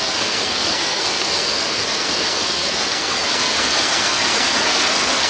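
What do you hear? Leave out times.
Rushing stream water over rocks, a steady wash of noise that changes level slightly a few times, with a faint steady high tone above it.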